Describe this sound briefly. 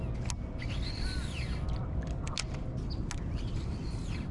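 Outdoor ambience.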